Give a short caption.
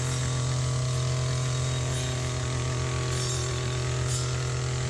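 Small-engine brush cutter running steadily at high speed, one unchanging drone with no revving.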